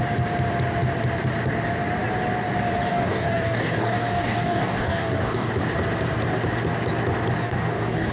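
Large coach bus's diesel engine running at low speed as the bus turns, with a low regular chugging for the first couple of seconds and a steady whine over it.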